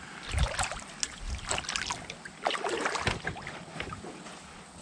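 Small boat being moved through shallow water with a series of irregular splashing strokes, about one a second, growing fainter near the end.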